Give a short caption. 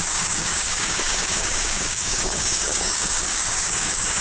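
Sea surf on a beach.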